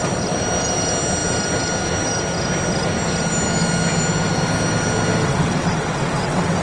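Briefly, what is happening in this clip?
Norfolk Southern freight train's tank cars rolling away, with thin steady high squeal from the wheels on the rails.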